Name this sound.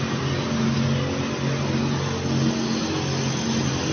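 engine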